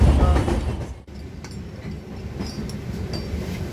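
Moving passenger train heard from inside the coach: a loud low running rumble that drops abruptly about a second in, at a cut, to a quieter steady rushing hiss with a few faint clicks and short high squeaks.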